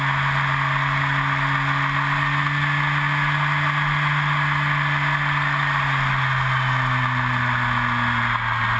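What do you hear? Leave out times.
E-flite Carbon-Z Yak 54 RC plane in flight, heard from on board: its electric motor and propeller hum steadily over rushing wind.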